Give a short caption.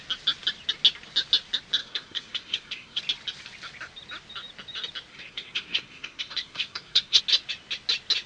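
Purple heron chicks bill-clicking and calling.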